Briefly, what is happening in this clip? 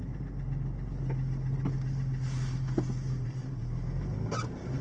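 Jeep Wrangler's engine running while driving, its pitch slowly falling and rising with speed, over a steady hiss of tyres on the wet road. The sound breaks off abruptly a few times.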